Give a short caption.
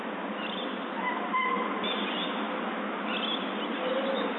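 Steady background hiss with a few short, scattered bird calls.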